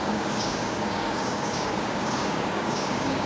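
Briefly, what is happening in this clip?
Whiteboard marker squeaking on the board as it writes.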